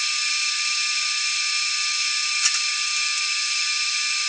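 TIG welding arc on steel frame tubing: a steady, thin hiss with a faint high whine, and a couple of faint clicks about two and a half seconds in.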